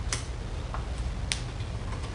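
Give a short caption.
Scattered sharp clicks and light taps of hands handling small objects at the top of a painted cabinet, about half a dozen in all.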